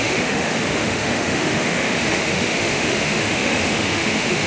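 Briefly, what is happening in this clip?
Steady rush of a waterfall, falling water splashing on rock without a break.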